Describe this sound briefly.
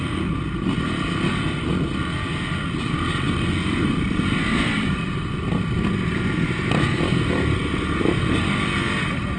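Several motocross motorcycle engines running close by, the nearest one idling and rising and falling a few times as it is blipped, with other bikes' engines running around it.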